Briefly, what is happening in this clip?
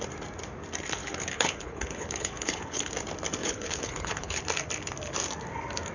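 Plastic packaging and bubble wrap crinkling in irregular crackles as packets of jewellery are handled.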